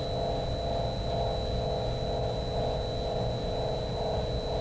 묵호 등대 밑에 under the Mukho lighthouse
묵호 등대 밑에_under the Mukho lighthouse...idyll sinister...
강원도, 대한민국